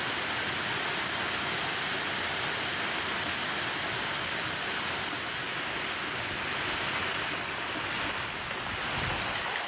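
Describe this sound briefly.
Hail and heavy rain pelting a paved street, a dense steady hiss of impacts mixed with the rush of runoff water.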